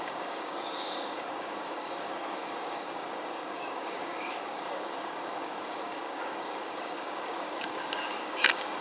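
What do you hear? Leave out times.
Steady outdoor background noise by a railway line, with faint high bird chirps and a few sharp clicks.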